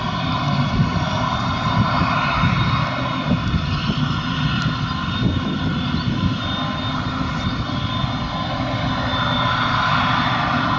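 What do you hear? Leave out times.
Claas Jaguar 950 self-propelled forage harvester working under load, chopping grass and blowing it into a trailer running alongside: a loud, steady engine and drivetrain drone with a high whine over it.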